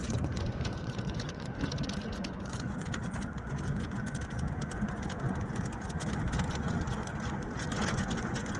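Steady road and engine rumble of a car driving on a wet road, heard from inside the cabin, with scattered raindrops ticking on the windshield.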